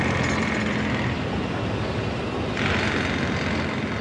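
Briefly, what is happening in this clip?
Steady street noise dominated by a running engine, with a constant low hum, starting abruptly.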